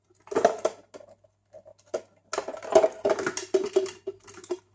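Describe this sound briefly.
Handling noise from the yellow plastic Vulcan flashlight housing being turned and worked to get its 6 V sealed lead-acid battery out: irregular clicks, knocks and light rattles in clusters.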